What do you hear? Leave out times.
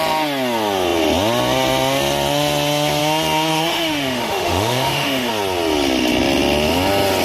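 Two-stroke Stihl chainsaw carving into a wooden block, the engine revving up and dropping back as the chain bites and eases off.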